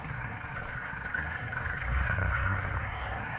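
A motor vehicle engine running nearby in street traffic, its low rumble growing louder a little past halfway, with voices of people standing around.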